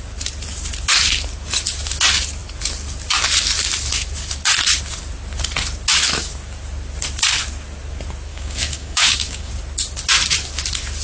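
Small plastic zip-lock bags of diamond painting drills crinkling as they are handled, in short, irregular rustles about once a second.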